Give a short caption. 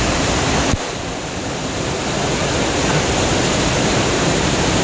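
Steady, loud rush of water from a river or waterfall.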